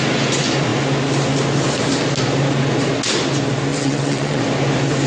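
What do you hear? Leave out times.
A steady low machine hum, broken by a few sharp knocks and clatters.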